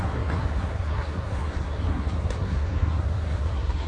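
Low, steady rumble of an approaching Norfolk Southern freight train's diesel locomotives, still out of sight down the line.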